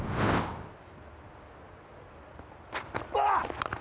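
A broadcast swoosh transition effect, a short rising-and-falling whoosh in the first second. Then faint ground ambience, and near the end a few sharp knocks, the last as the bat strikes the ball.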